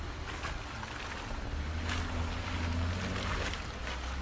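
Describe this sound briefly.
Jeep Gladiator pickup's engine running as it drives up a snowy dirt track and passes close, with tyre noise through snow and slush.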